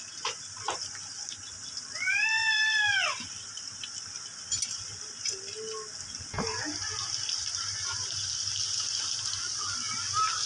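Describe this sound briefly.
Sliced onions frying in oil in an aluminium pot, a steady hiss of sizzling, with clinks and scrapes of a metal slotted ladle against the pot.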